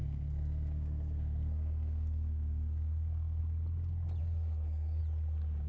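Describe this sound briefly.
Off-road rig's engine running at low, steady revs as it crawls over rock, with a few faint clicks from the trail later on.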